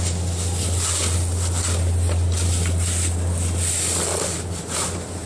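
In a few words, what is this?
snow shovel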